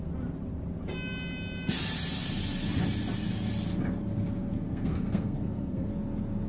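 Mitsubishi city bus heard from inside the cabin, its diesel engine idling under a buzzing warning tone that lasts under a second. The tone is followed by a loud, sudden hiss of compressed air that dies away over about two seconds, and the tone sounds again near the end.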